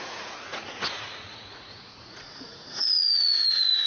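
Funke Luftheuler whistling firework: a faint hiss for about three seconds, then a loud shrill whistle sets in that starts high and slowly falls in pitch.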